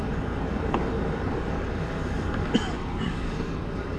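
Steady low background hum, with a brief throat sound from a man, like a short cough, about three seconds in.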